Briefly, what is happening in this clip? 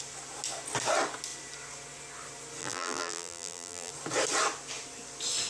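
Chef's knife chopping tomato on a plastic cutting board.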